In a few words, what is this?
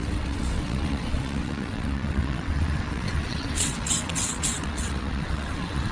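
spray bottle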